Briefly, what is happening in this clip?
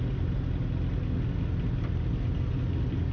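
Race car engines running at low, steady revs in a deep, even rumble.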